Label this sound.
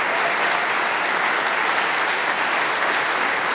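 applause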